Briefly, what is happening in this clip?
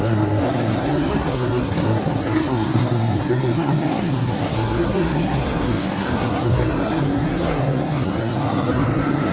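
Several dirt late model race cars running at racing speed, their V8 engines loud and overlapping, the pitch wavering up and down as cars throttle and lift around the track.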